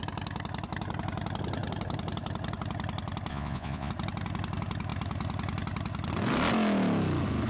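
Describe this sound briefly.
Harley-Davidson Sportster Custom's air-cooled V-twin engine settling from a brief rev into a steady idle.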